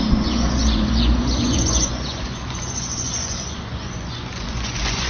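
Small birds chirping, with short high trills coming every second or so and quick falling calls, over faint outdoor background noise. A low rumble sits under the first two seconds, then drops away.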